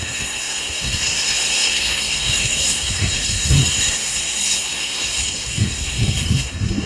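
An insect's high steady buzzing drone, cutting off suddenly near the end, with low irregular gusts of wind buffeting the microphone.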